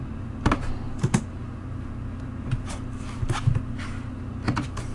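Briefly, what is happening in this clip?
Computer keyboard keys tapped in scattered single strokes and short runs while lines of code are re-indented, over a faint steady low hum.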